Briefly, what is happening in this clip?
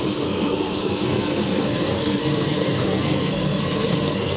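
Artificial rice production line machinery running: a steady mechanical hum and whir from the line's motors, dryer fans, conveyor and vibrating sieve, with constant low tones and no change in pace.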